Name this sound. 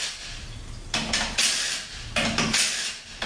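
power driver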